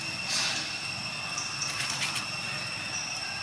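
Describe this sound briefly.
Short rustles and light crackles of dry leaf litter as a baby monkey steps and paws over it.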